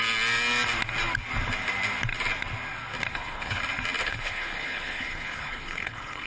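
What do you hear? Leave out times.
Motocross dirt bike engine revving up and down as the rider throttles and shifts around the track, heard from a helmet-mounted camera with wind noise on the microphone.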